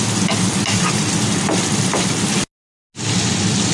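Beef pieces in their stock sizzling steadily in a nonstick frying pan on low flame as the liquid cooks down, stirred with a wooden spatula. A few light clicks of the spatula on the pan come in the first half. The sound cuts out for about half a second about two-thirds of the way through.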